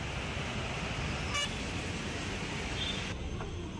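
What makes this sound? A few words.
traffic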